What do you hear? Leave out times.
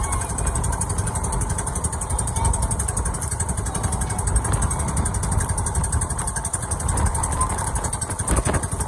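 An outrigger boat's engine runs steadily while the boat is under way.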